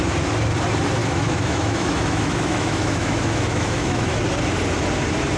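Steady outdoor background noise: an even hiss over a low hum, with no distinct events.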